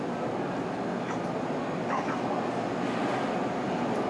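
Steady hum of a hotel hallway's ventilation, with a brief faint squeak about two seconds in.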